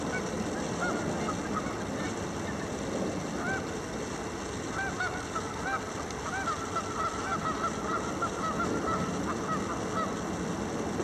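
Geese honking: scattered single honks at first, then a quick run of overlapping honks through the middle that stops shortly before the end, over steady low background noise.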